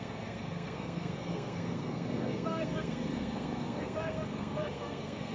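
Steady drone of a distant aircraft engine, with faint, indistinct voices over it from about halfway through.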